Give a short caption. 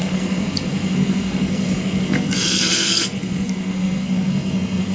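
A steady low mechanical hum.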